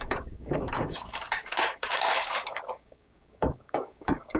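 Paper rustling as a folded instruction sheet is opened and handled, then four quick, sharp clicks of small plastic toy pieces near the end.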